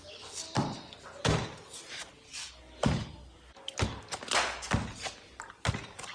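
Long wooden pestle pounding fufu dough in a clay mortar: about eight heavy, unevenly spaced thuds.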